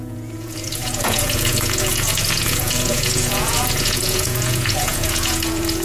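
Pieces of soy-glazed braised chicken sizzling in hot oil in a non-stick frying pan, the sizzling growing louder about half a second in, with one sharp pop. The chicken is being pan-grilled until the skin dries and chars a little.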